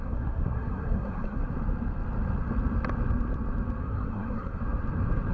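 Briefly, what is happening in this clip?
Steady low rumble of wind buffeting a bike-mounted camera's microphone, mixed with tyre and road noise as the bicycle rides along a paved mountain road.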